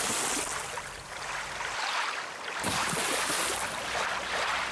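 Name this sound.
water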